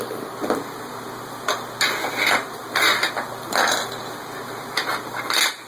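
Plastic action figures being handled, knocked together and set down on a wooden floor: irregular short clicks and rustles, about ten in all.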